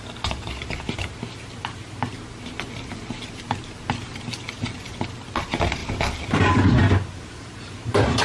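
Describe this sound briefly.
A utensil scraping and tapping in a glass measuring cup of flour.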